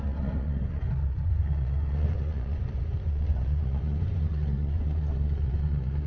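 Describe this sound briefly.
A full-size SUV's engine runs steadily under load as it plows snow with a front V-plow and a rear drag plow. Mid-range scraping and rushing noise from the blades pushing snow over the pavement swells and fades over the drone.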